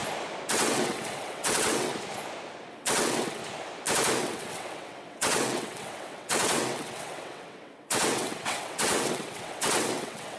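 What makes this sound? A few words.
rifle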